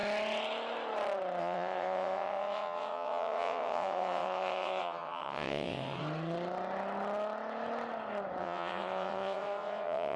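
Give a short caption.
Straight-piped Audi 2.7 TDI V6 diesel exhaust, with no muffler and a Supersprint downpipe, under hard acceleration. The revs climb and drop again and again, about half a dozen times, with steadier running in between.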